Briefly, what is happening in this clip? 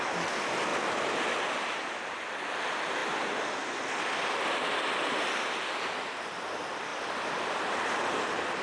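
Surf washing onto a sandy beach, with wind on the microphone.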